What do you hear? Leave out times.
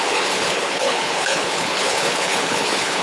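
Forced-air blast running steadily into a bloomery furnace, with a thin steady whistle of air through the pipes.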